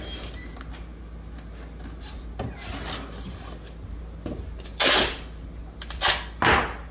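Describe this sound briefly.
Masking tape being pulled off the roll and torn while masking paper is fitted in a cabinet opening.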